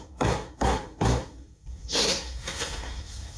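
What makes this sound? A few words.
fork seal driver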